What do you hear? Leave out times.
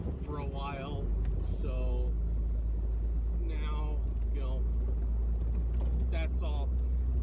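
Jeep engine and road noise heard from inside the cab while driving.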